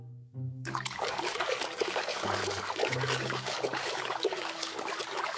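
Water sloshing and splashing in a tub as a hand swishes through foamy soap water, starting about a second in.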